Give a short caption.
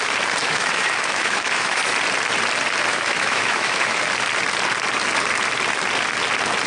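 Theatre audience applauding steadily.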